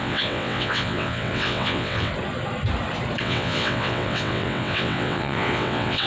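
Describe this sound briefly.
Balut eggshell being cracked and picked off by fingers.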